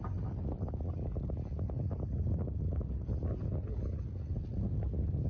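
Steady low rumble of a fishing boat running at sea, overlaid by wind buffeting the microphone.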